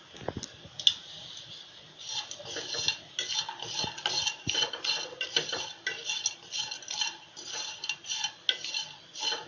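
Wooden spatula stirring thin coconut slices roasting in a nonstick kadhai. After a couple of knocks, it settles about two seconds in into quick, repeated scraping strokes against the pan, about two a second.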